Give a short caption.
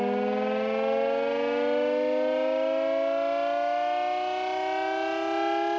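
Castle Castings air-raid siren winding up.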